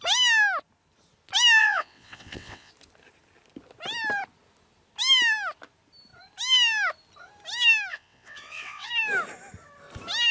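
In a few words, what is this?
kitten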